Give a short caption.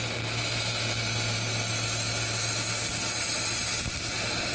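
MIG welding arc running one long continuous bead on an aluminium engine block.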